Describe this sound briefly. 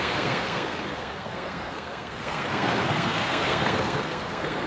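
Small waves washing up on a sandy beach.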